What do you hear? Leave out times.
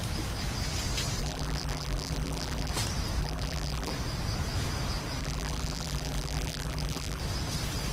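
Insects trilling steadily at a high pitch, swelling a little now and then, over a low rumble, with a few faint clicks.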